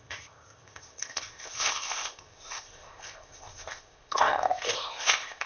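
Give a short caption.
Plastic Pokémon card booster-pack wrapper crinkling and tearing as it is worked open by hand. It comes in irregular crackles.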